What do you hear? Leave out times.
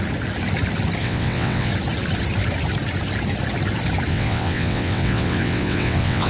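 Steady rushing of river water.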